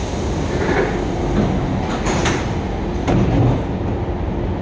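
Passenger doors of an SMRT C651 MRT train sliding shut, a few knocks and clunks ending in the loudest thud about three and a half seconds in as the doors close, over the steady rumble of the standing train.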